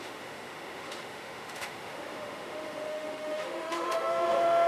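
Steam locomotive whistle (C57-class) sounding a steady chord of several pitches. It comes in faintly about three seconds in and swells louder near the end, over a quiet background with a few light clicks.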